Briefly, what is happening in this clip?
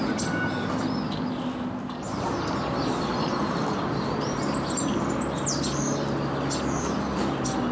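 Birds chirping over a steady background hum. It is a recorded ambience that loops.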